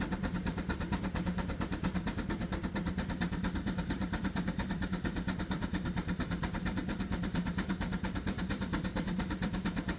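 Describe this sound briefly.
Frick Eclipse steam traction engine running steadily under load, belted to a dyno.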